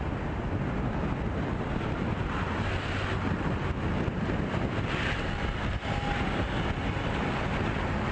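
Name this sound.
wind noise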